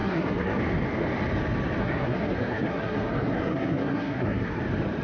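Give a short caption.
A small motor scooter on the move: its engine runs steadily under a loud, even rush of wind on the microphone.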